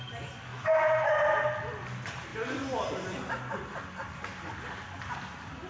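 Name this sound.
dog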